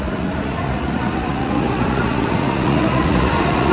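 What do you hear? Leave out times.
Electric commuter trains standing at a station platform: a steady rumble and hum that grows louder.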